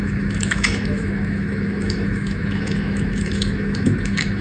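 Metal spoon scooping cubed ripe mango flesh off the skin into a glass bowl: faint soft squishing with a few small clicks, the clearest about a second in, over a low steady hum.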